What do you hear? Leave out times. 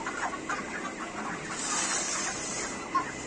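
A flock of broiler chickens clucking and peeping continuously.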